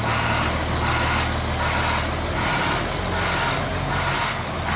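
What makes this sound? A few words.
motor grader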